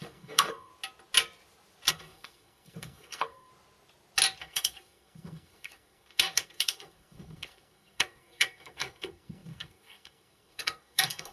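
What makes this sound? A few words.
ratchet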